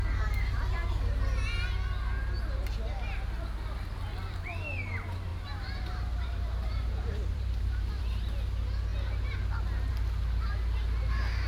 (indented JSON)
{
  "title": "Minzu Park, Taoyuan Dist. - Children play water area",
  "date": "2017-07-18 16:57:00",
  "description": "Children play water area, birds sound, traffic sound, Sewer construction sound",
  "latitude": "25.00",
  "longitude": "121.31",
  "altitude": "98",
  "timezone": "Asia/Taipei"
}